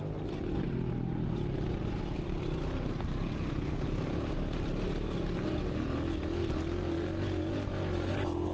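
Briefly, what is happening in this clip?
Aveta Ranger Max off-road motorcycle's engine running as it is ridden along a trail, its pitch rising and falling with the throttle.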